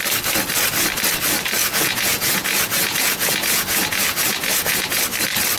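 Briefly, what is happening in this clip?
Hand pole saw with freshly file-sharpened teeth cutting through a living apple limb.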